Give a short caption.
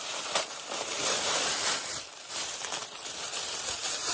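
Tissue paper rustling and crinkling steadily as it is handled and pulled open to unwrap a crocheted toy, with a few sharper crackles.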